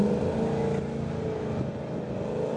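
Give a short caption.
Pro street class diesel pickup engine at full throttle under load, pulling a weight-transfer sled.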